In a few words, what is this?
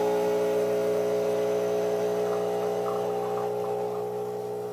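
espresso machine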